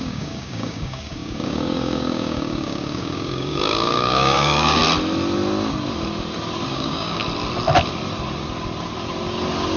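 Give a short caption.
Crossfire CX250R dirt bike engine revving as it is ridden, its pitch rising and falling repeatedly through the throttle and gear changes.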